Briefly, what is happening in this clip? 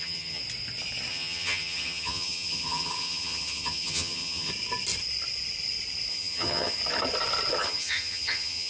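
Crickets and other night insects chirring steadily in high, unbroken bands, with scattered clinks and taps of cans and glass against ice.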